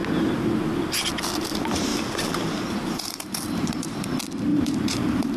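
Ferro rod being scraped hard, its tip planted in a pile of punkwood shavings: a run of short, sharp rasping strikes at irregular intervals, throwing sparks to catch an ember. A steady low hum sits underneath.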